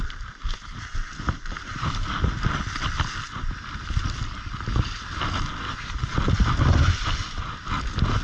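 Wooden-framed snowshoes stepping through deep powder snow: an uneven run of soft crunching, swishing footfalls, over a low rumble on the microphone.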